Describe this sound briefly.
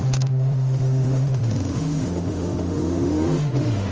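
Off-road motorcycle engine revving up and down, its pitch rising and falling several times while riding a trail.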